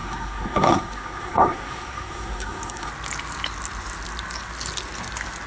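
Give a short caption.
Milk poured from a bowl into a glass bowl of thick semolina batter.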